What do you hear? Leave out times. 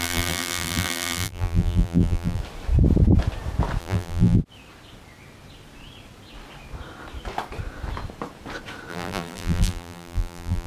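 Flux-core wire welder welding a steel boat stand.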